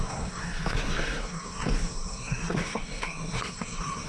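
Garden ambience of steady insect chirring with a few short bird chirps, and the walker's footsteps as soft irregular clicks about every half to one second.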